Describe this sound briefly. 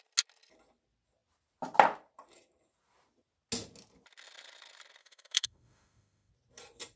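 Metal hand tools clinking and clanking against the cast grinder housing and workbench as the long body bolts are worked loose with a hex key and wrench. The sounds come as scattered separate knocks.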